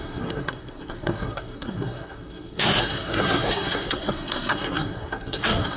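A white van crashing over onto its side: a sudden loud crash about two and a half seconds in, followed by continuing noise with sharp knocks about a second later and again near the end as it slides and sheds debris.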